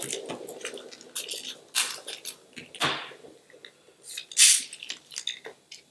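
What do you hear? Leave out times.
Water-bead-filled squishy stress ball being cut open and squeezed.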